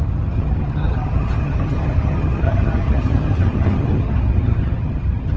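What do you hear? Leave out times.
Samosas and bhajiyas deep-frying in a large iron kadai of oil over a gas burner.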